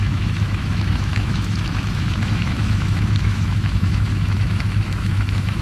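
Octopus sautéing in a pan: steady sizzling with scattered small crackles, over a steady low hum.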